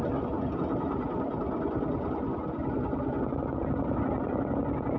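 Three-wheeler tempo's engine running, heard from its cab: a steady, rapid low pulsing as the vehicle rolls slowly along, getting a little louder about three and a half seconds in.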